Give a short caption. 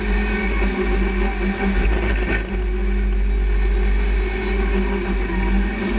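BMW Compact Cup race car's engine heard from inside the stripped cabin while racing on track, its note climbing under power over a heavy low rumble and breaking off briefly a few times.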